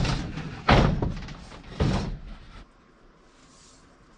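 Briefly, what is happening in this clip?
Hand work with a tool: a few scattered knocks.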